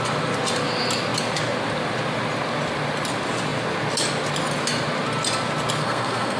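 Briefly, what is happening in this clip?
A spoon clinking and tapping irregularly against a stainless steel pot while molokhia greens are stirred, over a steady hiss.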